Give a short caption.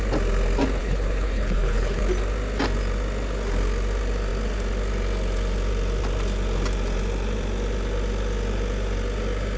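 Caterpillar 428B backhoe loader's diesel engine running steadily while the backhoe arm digs, with a few short sharp knocks spread through.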